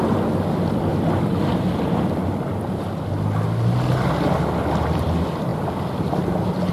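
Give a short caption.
Low steady drone of a passing general cargo ship's engine, under wind on the microphone and the rush of water.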